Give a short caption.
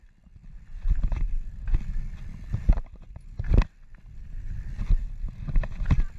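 Mountain bike ridden fast down a gravel dirt-jump track, heard from a camera worn by the rider: a low rumble of tyres on gravel with many rattles and hard knocks from bumps and landings.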